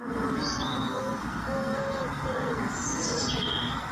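A pigeon cooing a phrase of about five low notes, with a few high small-bird chirps about a second in and again near the end, over steady background noise.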